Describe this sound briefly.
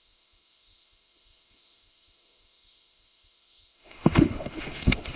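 Baitcasting reel cranked at a steady pace.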